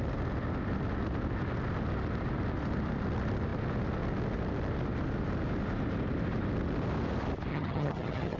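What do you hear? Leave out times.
Steady, loud rush of wind buffeting the camera microphone, with the drift trike's wheels rumbling on the asphalt, as the unpowered trike coasts fast downhill.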